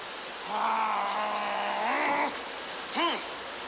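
A man's martial-arts shouts (kiai): one long held yell starting about a second in and lasting under two seconds, then a short sharp shout a little after three seconds in.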